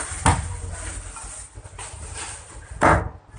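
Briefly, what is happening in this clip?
A meat cleaver chopping through a whole raw chicken on a wooden chopping block: four heavy chops at uneven intervals, the third much the loudest.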